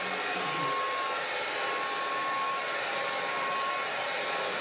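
Handheld hair dryer blowing steadily on its high, hot setting: an even airy noise with a thin, steady whine running through it.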